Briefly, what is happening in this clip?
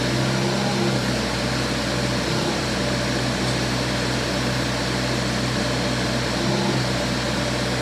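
CAT TH83 telehandler's four-cylinder CAT diesel engine running steadily while the boom is worked, its note stepping up and down a few times.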